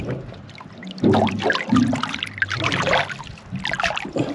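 Water splashing and trickling in uneven surges as a large queenfish is held and swum in the sea beside the boat to revive it before release.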